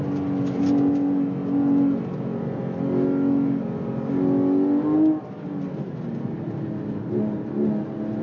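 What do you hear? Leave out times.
Porsche 911 GT3 RS 4.0's naturally aspirated 4.0-litre flat-six, heard from inside the cabin at track speed. The engine note repeatedly climbs in pitch and falls back.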